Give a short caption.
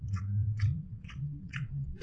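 A person chewing a mouthful of egg fried rice with the mouth closed.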